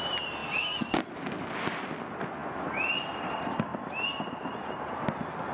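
Fireworks display heard from afar: a sharp bang about a second in and a few smaller pops later, over a steady rushing background. Several high whistles sound over it, one held near the start and two that rise and then level off in the middle.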